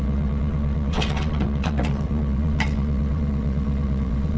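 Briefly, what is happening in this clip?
Off-road wrecker's engine idling steadily, with a few short metallic clanks from the tow rigging.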